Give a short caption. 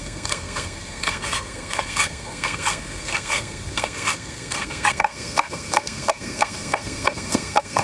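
Kitchen knife chopping garlic and red chillies on a wooden cutting board.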